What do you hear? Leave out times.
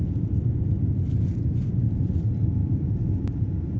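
Airliner cabin noise during the climb after takeoff: the jet engines and rushing air make a steady low rumble heard from inside the cabin, with a faint steady whine above it.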